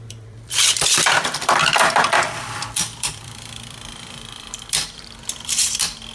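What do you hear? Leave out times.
Beyblade spinning tops clashing in a plastic stadium: bursts of sharp clicking and rattling as the tops collide with each other and the stadium walls, with quieter stretches between.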